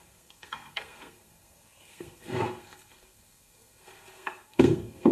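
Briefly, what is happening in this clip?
Solid oak pieces of a lap desk knocking and rubbing together as it is handled.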